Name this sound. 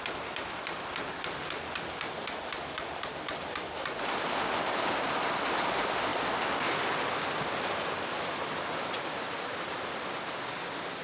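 rain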